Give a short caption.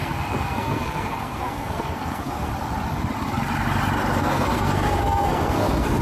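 Steady road noise from riding through town traffic: a continuous low rumble of engines and tyres, with auto-rickshaws running just ahead.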